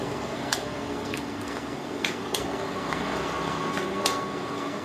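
Raw eggs being cracked and dropped into a tub of dry kabab masala mix: a few sharp taps of shell at irregular moments and soft wet plops, over a steady background hum.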